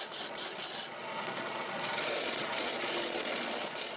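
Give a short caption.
Wood lathe turning: a long hand-held tool cutting into a large spinning wooden blank, a rasping hiss of shavings coming off.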